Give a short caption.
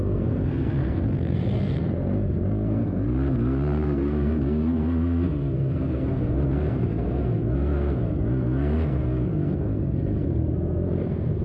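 Yamaha YFZ450 race quad's single-cylinder four-stroke engine under hard racing throttle, the revs rising and falling over and over as it is opened up and backed off through the corners and straights.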